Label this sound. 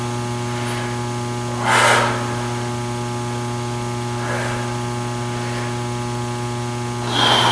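breathing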